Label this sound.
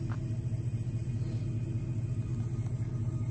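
vehicle engine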